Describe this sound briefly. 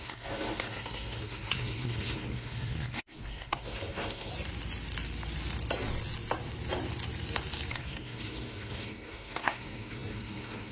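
Bitter gourd strips frying in hot mustard oil in a metal kadai.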